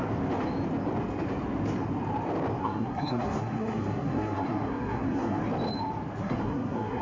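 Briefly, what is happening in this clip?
Electric rapid train running along the line, heard from inside the lead car: a steady rumble of wheels on rail with a low running hum and a few light ticks.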